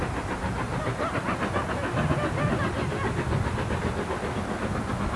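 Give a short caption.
BR Standard Class 2MT 2-6-0 steam locomotive hauling a passenger train, its exhaust beating in a steady rhythm with the hiss of steam over a low rumble.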